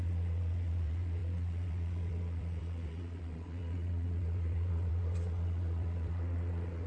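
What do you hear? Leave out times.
Steady low mechanical hum of a downtown street, unchanging throughout.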